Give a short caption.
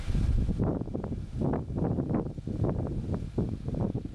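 Wind buffeting the microphone of a camera riding on a bicycle, with motor traffic passing close by. In the first part an engine hums steadily as a vehicle goes by with a whoosh.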